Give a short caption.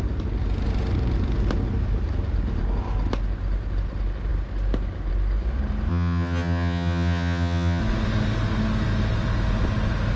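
Heavy diesel engines running close by.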